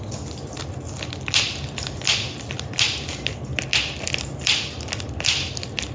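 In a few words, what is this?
toy joint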